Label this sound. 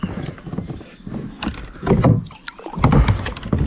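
kayak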